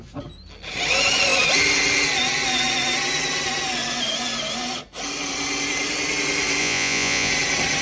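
Cordless drill running, undoing the screws of a car's front number plate: a steady motor whine that runs for about seven seconds, with a short break about five seconds in. A few light clicks come before it starts.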